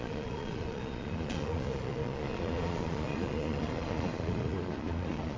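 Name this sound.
freight train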